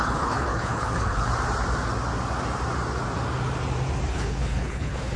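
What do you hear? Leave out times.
Road traffic: a car passing.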